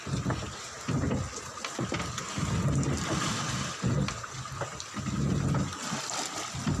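Waves slapping against the hull of a small fishing boat pitching in rough sea, coming in irregular low surges about once a second, with a few sharp ticks and a faint steady whine underneath.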